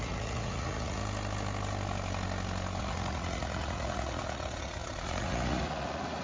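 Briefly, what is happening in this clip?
Mahindra Yuvo 585 tractor's four-cylinder diesel engine working under load, towing a fully loaded trolley across a field.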